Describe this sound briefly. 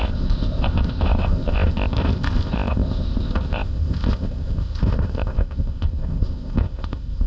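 Windsurf board running fast over choppy water, the hull hissing and slapping through the chop with spray splashing, under heavy wind rumble on the microphone.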